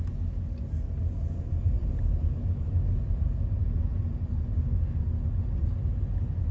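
Car driving along a city street: a steady low rumble of engine and tyre noise.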